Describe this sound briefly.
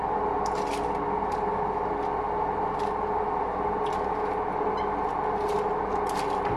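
Black rubber gloves being pulled on over latex gloves and worked onto the fingers: scattered sharp snaps and clicks of the rubber over a steady hum.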